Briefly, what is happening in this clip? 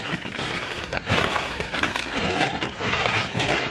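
Plastic candy bag crinkling and paper goodie bags rustling as wrapped candies are handled and dropped in.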